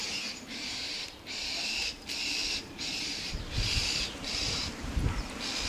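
An animal's high-pitched buzzing call repeated in a steady rhythm, about one and a half pulses a second, each about half a second long, with a couple of soft low thumps about three and a half and five seconds in.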